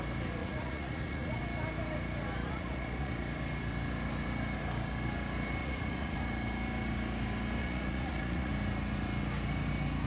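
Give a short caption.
A small engine running steadily with a low hum, with people's voices over it.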